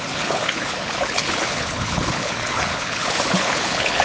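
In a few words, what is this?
lake waves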